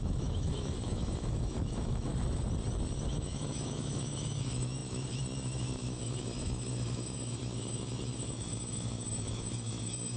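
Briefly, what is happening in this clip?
Handmade quadcopter's four electric motors and propellers buzzing steadily in flight, heard close up through the phone strapped to its frame.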